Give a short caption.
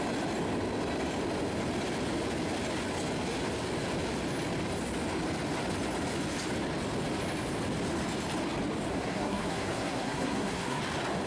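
Freight cars of a mixed train rolling past close by: a steady, loud rumble and clatter of steel wheels on the rails.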